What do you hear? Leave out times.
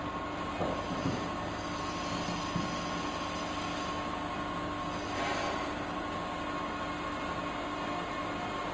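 An Evashred EV110E Panther shredder runs steadily while its force-feed hopper presses a foam rubber bale into the cutters. It makes a continuous mechanical hum with a few steady whining tones, and these shift briefly a few times.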